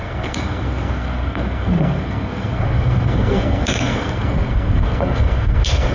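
Fruit being sliced with a knife and handled: sharp clicks as pieces are set into a plastic bowl, the loudest about four seconds in, over soft rustling and handling noise.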